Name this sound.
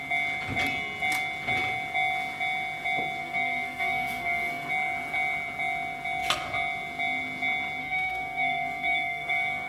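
crossing bell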